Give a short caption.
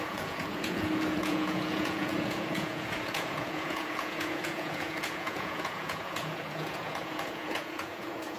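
Model railway train running past: a model diesel locomotive and its rake of vans.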